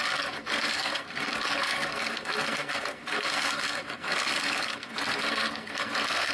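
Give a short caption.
Handi Quilter Infinity longarm quilting machine stitching continuously, the needle running rapidly through the quilt layers. The stitching sound dips briefly many times as the machine travels the pattern.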